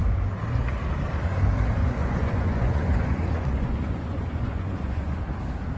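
Street traffic: a car passing on the road, its tyre hiss swelling in the first half and fading, over a steady low rumble of wind on the microphone.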